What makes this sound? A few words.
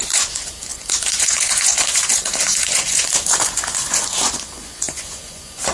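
booster pack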